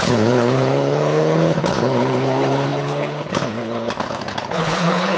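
Mitsubishi Lancer Evolution rally car accelerating hard through the gears. The engine note climbs and drops at each upshift, about two seconds apart, with a sharp crack at each shift. A little before the end it lifts off into a quieter crackling, and then a lower, steadier engine note from another rally car takes over.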